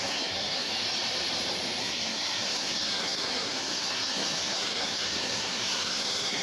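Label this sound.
passenger train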